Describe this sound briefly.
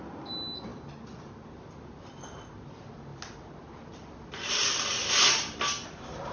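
A curtain being drawn open along its rail.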